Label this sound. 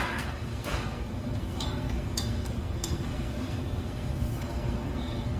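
cutlery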